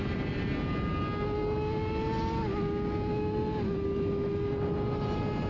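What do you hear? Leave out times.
Honda CBR600RR's inline-four engine running hard at highway speed under heavy wind rush.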